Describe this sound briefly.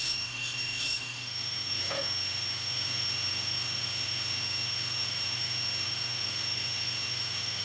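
Table saw running with a steady high-pitched whine over a low hum.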